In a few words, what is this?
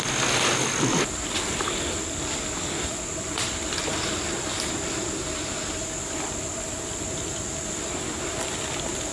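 vegetation rustling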